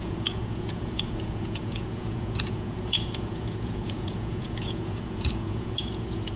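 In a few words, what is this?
lock pins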